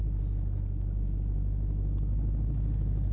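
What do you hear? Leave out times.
Boat engine running steadily, a loud low drone.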